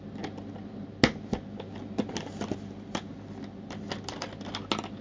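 Scattered, irregular clicks and taps from a bottle of liquid booster being opened and handled by hand, the sharpest click about a second in.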